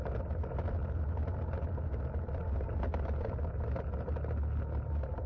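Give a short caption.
ATV engine running loud and steady while riding at speed.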